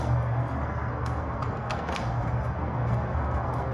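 Steady low hum with a background hiss, and a few faint clicks and rustles from an electrical wire being fed through plastic wiring loom, with a sharper click near the end.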